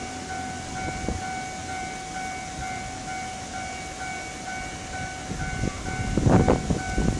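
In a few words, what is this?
warning signal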